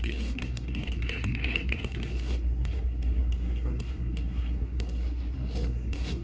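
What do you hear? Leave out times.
Long fingernails scratching over a framed canvas art print: a dry rasp across the canvas weave that swells and fades stroke by stroke.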